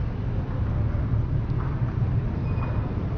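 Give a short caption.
City street traffic: a steady low rumble of passing vehicle engines and tyre noise.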